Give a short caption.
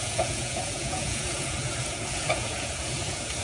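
Baby golden chanterelle mushrooms hitting hot oil in a wok.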